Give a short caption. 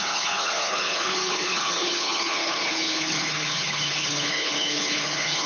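Mk2 Ford Cortina race car's engine running on a rolling road during a power run.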